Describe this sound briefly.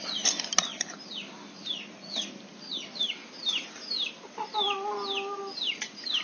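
Steel serving spoon clinking against a wok and steel bowls.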